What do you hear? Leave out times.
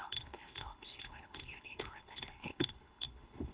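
Fingernails tapping a hard, painted egg-shaped object.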